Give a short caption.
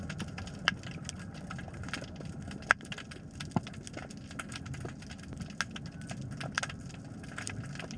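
Underwater reef ambience: a steady low rush of water with a dense, irregular crackle of small clicks throughout.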